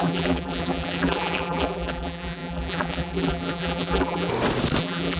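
A tabby cat pawing at and biting a large feather toy on carpet: irregular rustling, scratching and crackling clicks.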